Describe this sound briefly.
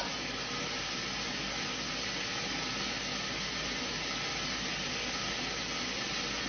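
Astoria Divina two-group espresso machine letting out hot water and steam in a loud, steady hiss, in two runs that start and stop sharply.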